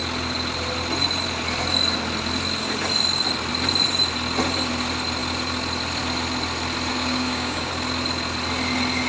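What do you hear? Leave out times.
Case 770 EX backhoe loader's diesel engine running steadily.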